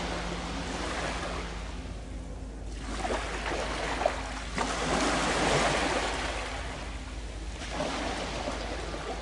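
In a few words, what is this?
ocean waves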